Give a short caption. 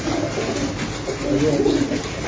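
A flock of domestic pigeons in a loft cooing in a steady, overlapping chorus, with a few short sharp clicks now and then.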